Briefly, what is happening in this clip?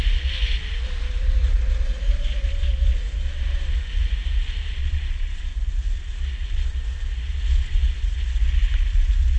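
Wind buffeting the camera microphone in a heavy, steady rumble, over the hiss of skis sliding on a groomed snow track that swells and fades as the skier moves.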